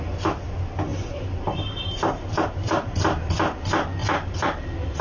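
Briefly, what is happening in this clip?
Chef's knife slicing a red onion on a plastic cutting board.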